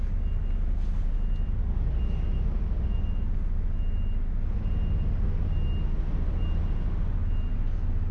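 A vehicle's reversing alarm beeping about once a second, a single high tone, over the steady low rumble of an idling truck diesel engine.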